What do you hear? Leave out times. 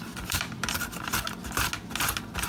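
A pickle being sliced on a mandoline slicer.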